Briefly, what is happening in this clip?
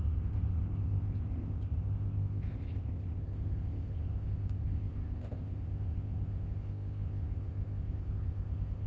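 Farm tractor's diesel engine running steadily at low revs, driving a loaded TMR mixer wagon as it unloads feed out of its side door, heard from inside the tractor cab.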